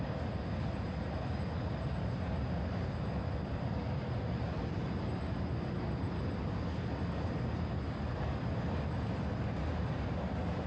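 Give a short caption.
Steady mechanical drone of running subway-station escalators, growing gradually louder.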